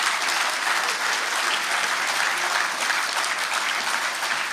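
A lecture audience applauding steadily, tapering off a little near the end.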